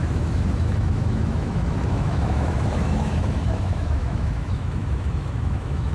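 Steady wind and road rumble heard from a moving open golf cart: low buffeting on the microphone with a hiss of tyres on the street.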